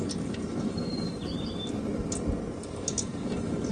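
Steady low noise from a wok of oil heating on a gas stove, with a few faint taps of a wooden spatula. A short high bird chirp comes about half a second in.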